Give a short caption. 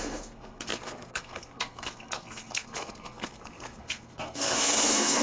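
Close-miked eating of noodles: a steady run of wet chewing smacks and mouth clicks.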